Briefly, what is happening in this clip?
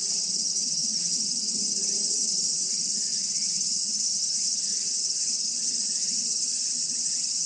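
Steady, dense, high-pitched chorus of singing insects.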